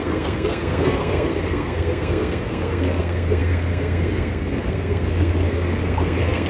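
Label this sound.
boat engine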